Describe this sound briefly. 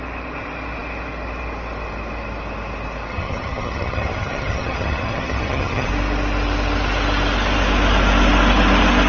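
Heavy diesel trucks driving toward and past the roadside, each a low steady engine drone that grows louder as the truck nears.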